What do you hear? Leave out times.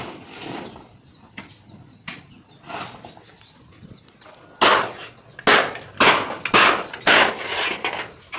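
Cashew seeds roasting in a pan over an open wood fire: irregular bursts of crackling, popping and flaring as the oily shells burst and catch fire.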